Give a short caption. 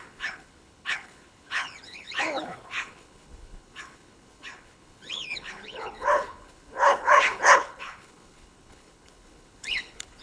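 Dogs at play, giving short barks and whines off and on.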